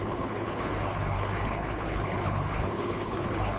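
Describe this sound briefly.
Same tractor's diesel engine running hard under load as it tries to pull a brick-laden trailer through deep mud, its note rising and falling repeatedly.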